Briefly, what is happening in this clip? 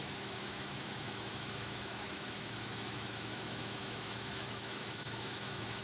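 Oil frying breaded chicken drumsticks in a wok: a steady soft sizzle with a few light crackles, the pieces fried to golden brown and ready to come out.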